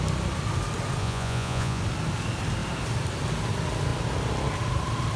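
Steady outdoor background noise: a low rumble with an even hiss above it.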